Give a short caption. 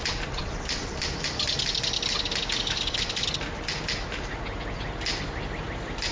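Manual typewriter keys clacking in irregular bursts of rapid strokes, with short pauses between bursts. Birds chirp now and then over the typing.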